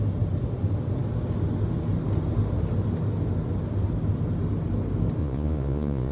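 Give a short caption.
Car driving along a city street: a steady low engine drone and road rumble, with the engine note swelling a few times and a few brief bumps.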